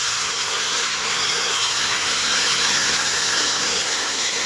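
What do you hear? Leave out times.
Kubota M6040SU tractor's diesel engine running steadily under load in deep mud.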